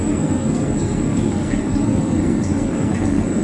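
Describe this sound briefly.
Watson-Marlow peristaltic chlorine pumps running with a steady low hum during a calibration run. Small liquid drips and blips are scattered over the hum, along with a faint steady high whine.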